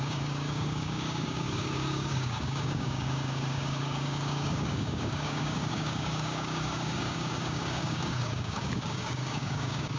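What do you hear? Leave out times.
Motorcycle engine running at a steady speed while riding, with wind noise on the microphone.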